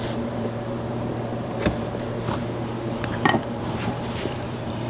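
Bench chisel paring waste from a rebate in softwood by hand: a few short, dry shaving hisses, with a sharp knock a little under two seconds in and a louder one with a brief metallic clink about halfway through, over a steady low shop hum.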